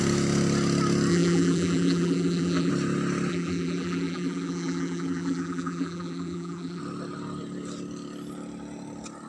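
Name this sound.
motorcycle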